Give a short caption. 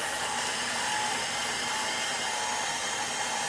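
Battery-powered Road Rippers Ford F-150 Raptor toy truck running, a loud steady mechanical noise with a faint thin whine that starts abruptly and holds level.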